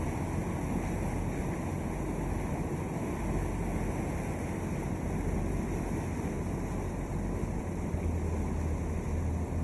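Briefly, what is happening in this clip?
A riverboat's engine runs steadily under the wash of water and wind buffeting the microphone.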